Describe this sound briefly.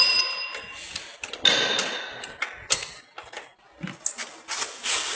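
A spanner clicking and clinking on the nuts and metal cover of a small stationary diesel engine as the cover's nuts are tightened.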